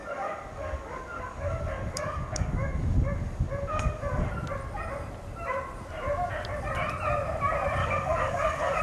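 A pack of beagles baying on a rabbit's track, many short, overlapping hound voices going on without a break and growing busier in the second half.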